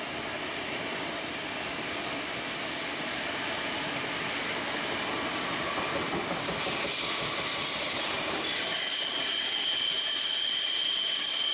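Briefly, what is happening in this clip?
Bergen light rail tram (Stadler Variobahn) running through a tunnel: a steady rumble of wheels on rail.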